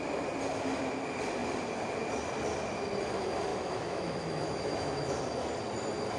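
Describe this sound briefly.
Metro transfer train, subway cars towing a freight wagon and a withdrawn Em-501 car, running through an underground station: a continuous rumble of wheels on rail with a clatter of clicks over the joints, a motor whine that falls steadily in pitch, and thin high wheel squeal.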